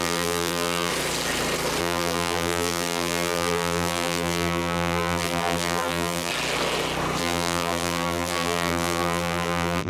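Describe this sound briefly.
Engine-driven stump grinder running steadily under load.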